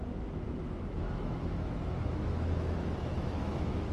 WLD, Bologna, Italy, traffic, noise, street